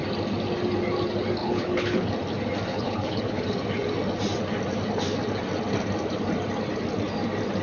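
Water vending machine dispensing drinking water into a large plastic bottle: a steady filling sound as the paid amount runs down toward the end. A steady hum under it stops about one and a half seconds in.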